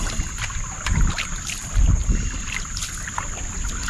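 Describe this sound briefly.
Single-blade paddle strokes dipping and pulling through calm creek water beside a solo Wenonah J-210 racing canoe.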